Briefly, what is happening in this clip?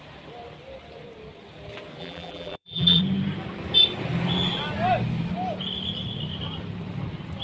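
Street traffic: motorcycles and cars running and passing with a steady low engine rumble, and voices in the background.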